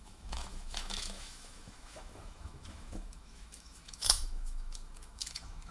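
Plastic sink-trap parts and drain strainer being handled and fitted together: rubbing, rustling and small plastic clicks, with one sharper click about four seconds in.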